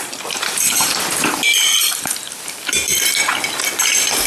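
Cutlery and dishes clinking, scattered light clinks with a brief ring.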